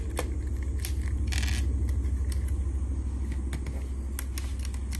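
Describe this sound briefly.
Lego bricks and Technic parts being handled and pressed together: irregular sharp plastic clicks and snaps, over a steady low hum.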